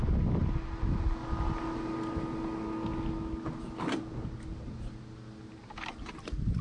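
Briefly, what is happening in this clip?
Wind buffeting the microphone.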